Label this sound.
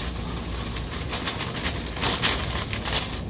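paper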